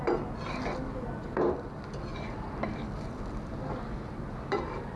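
Metal spatula clacking and scraping against a flat tawa griddle as a frying paratha is flipped and pressed down: a few sharp clacks, the loudest about one and a half seconds in.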